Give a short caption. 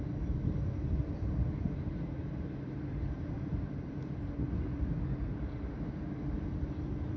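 A steady low rumble with a faint steady hum running through it.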